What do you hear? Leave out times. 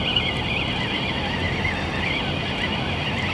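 Small birds twittering, many short high chirps overlapping, over a steady low outdoor hiss.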